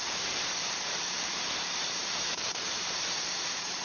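Plasma cutter with a built-in air compressor cutting through 16 mm steel plate: a loud, steady hiss of the plasma arc and air jet.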